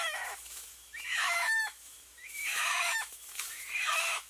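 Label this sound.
rooster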